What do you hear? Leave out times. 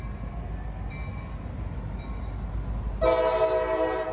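CSX freight train's diesel locomotives approaching and passing a road crossing. The multi-chime locomotive air horn sounds a long blast, a short one and another long one for the crossing, over the steady dinging of the crossing bell.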